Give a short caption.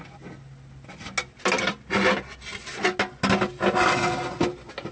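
Hands handling and turning a thin aluminium baking pan: fingers rub and scrape over its coated surface and the sheet flexes, in a few short scraping bursts with sharp clicks.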